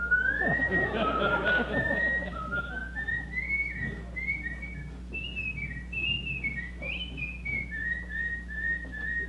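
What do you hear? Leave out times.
A person whistling a single line of short notes that climbs steadily in pitch.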